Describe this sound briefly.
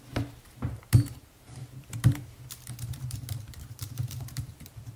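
Typing on a computer keyboard.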